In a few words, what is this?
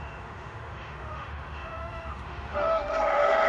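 train collision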